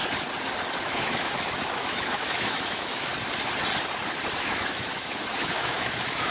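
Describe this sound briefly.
Wind buffeting the microphone of a moving scooter, with steady tyre hiss on a wet road and the hum of surrounding traffic.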